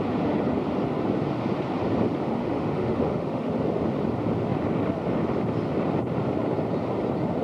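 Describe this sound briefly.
Surf washing on a beach with wind blowing across a camcorder microphone, a steady rushing noise.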